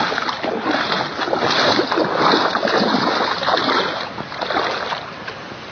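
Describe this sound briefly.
Hurricane wind and heavy rain.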